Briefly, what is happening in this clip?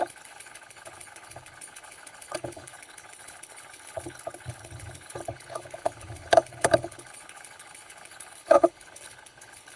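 Workbench handling sounds: tape and tools picked up and set down, with a few sharp knocks.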